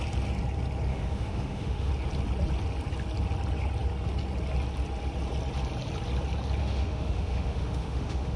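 Steady low rumble of a boat's engine running, with water splashing and trickling against a hull.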